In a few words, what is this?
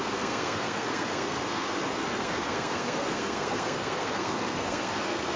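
river rapids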